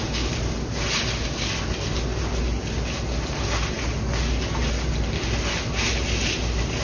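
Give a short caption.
Irregular soft rustling and rubbing of wired ribbon and deco mesh as hands tuck and shift them within a swag, with a few louder swishes.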